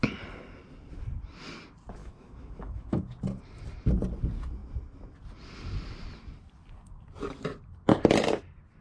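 Handling noise from carpet and plywood panels: fabric rustling and rubbing, wood knocking and scraping, in irregular bursts with a louder rustle near the end as scissors are worked in the carpet.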